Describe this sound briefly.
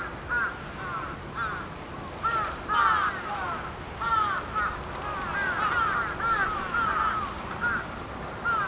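A flock of birds calling.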